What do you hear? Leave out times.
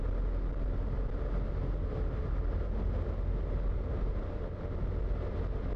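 Motorcycle running steadily at cruising speed through a road tunnel, its engine droning under a loud, steady rush of wind and traffic noise on the microphone.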